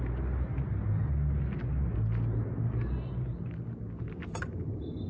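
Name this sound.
wind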